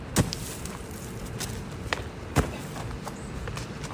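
Feet of a freerunner landing from a flip with a sharp thud about half a second in, then a few scattered footfalls and thuds on dirt and wood mulch, the loudest about two and a half seconds in.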